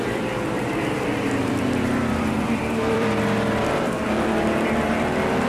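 Vehicle engines running at a steady level, their pitch drifting slowly up and down, over a continuous hiss.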